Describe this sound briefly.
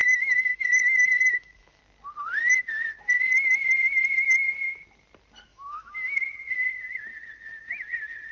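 A person whistling a slow tune, unaccompanied, in three long phrases.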